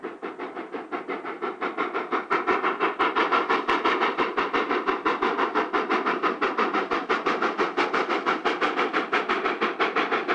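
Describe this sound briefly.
D&RGW 2-8-2 No. 482, a K-36 narrow-gauge steam locomotive, working hard as it approaches, giving a rapid, even beat of exhaust chuffs.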